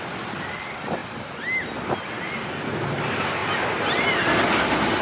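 Steel roller coaster train rumbling along its track as it passes, growing louder about four and a half seconds in, with a few short high cries rising and falling over it.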